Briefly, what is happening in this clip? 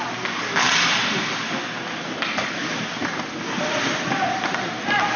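Ice hockey play in a rink: many sharp clacks and thuds of sticks, puck and boards, and skates scraping on the ice, with spectators' voices now and then.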